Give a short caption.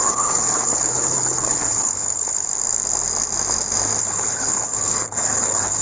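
A steady high-pitched drone of forest insects.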